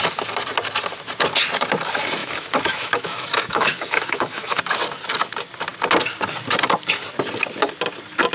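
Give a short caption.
Plastic trim tool prying an Audi A5 B8 rear parcel-shelf speaker grille loose: an irregular run of sharp plastic clicks and knocks as the grille's clips work free and the grille rattles.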